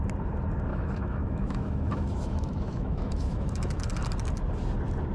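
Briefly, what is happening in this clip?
Fishing reel clicking as it is handled and wound.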